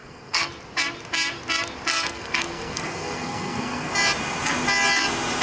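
Horns on passing track maintenance machines sounding a rapid series of short toots at a grade crossing, then more toots over the rising engine noise of the machines as they pass close by.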